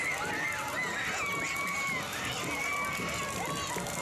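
A crowd of children chattering and calling out at once, their high voices overlapping, with two long held high shouts in the middle.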